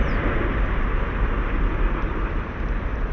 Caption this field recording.
little pond near river elbe, within the flooding zone, light rain, insects, cuckoos, a frog, wind in reed, a high speed train passes in the distance, (SD702, Audio Technica BP4025)